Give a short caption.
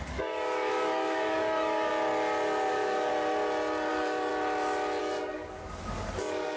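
Nathan air chime horn on the lead diesel locomotive sounding repeated long blasts with short breaks.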